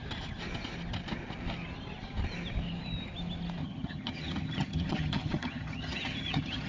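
Open-field ambience with many short high bird chirps and two sharp knocks about four and a half seconds in, half a second apart.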